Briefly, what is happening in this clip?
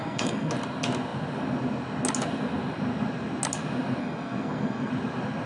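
Scattered clicks of a computer mouse and keyboard, a dozen or so at irregular intervals, over a steady low hum.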